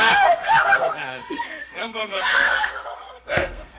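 Laughter from men, in loud bursts.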